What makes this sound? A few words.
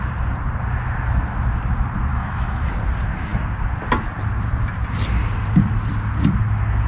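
hammer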